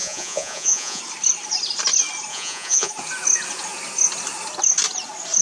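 Birds calling, with one short, high chirp repeating steadily every second or so among other whistled calls. Two sharp clicks, one about halfway through and one near the end.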